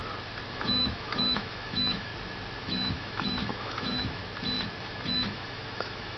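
A RepRap Prusa Mendel 3D printer's horizontal-axis stepper motor making short test jogs. There are about nine brief buzzing moves, each roughly a quarter second long: three about half a second apart, then after a short pause, six more.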